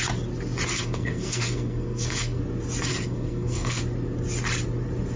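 Magic: The Gathering trading cards being slid one behind another while flipping through a booster pack. About eight soft, faint card swishes come at an even pace, a little more than one a second, over a low steady hum.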